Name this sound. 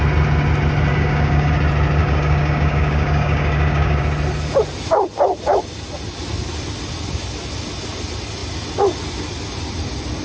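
dog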